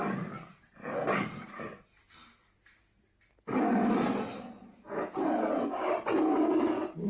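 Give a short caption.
A child's voice roaring and growling in imitation of a tiger.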